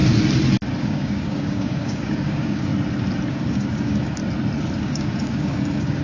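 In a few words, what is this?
blender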